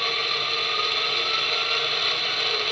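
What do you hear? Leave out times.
Lionel Railsounds II soundboard playing its diesel engine sound through the model locomotive's small speaker, revved up from idle as track voltage is raised to about 7 or 8 volts.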